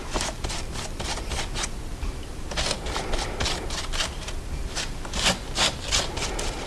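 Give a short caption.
A paintbrush stroking and dabbing clean water onto a paper towel in a plastic tray, wetting a washable-marker drawing so the colours spread.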